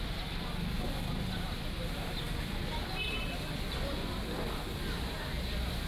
In front of the temple square, tourist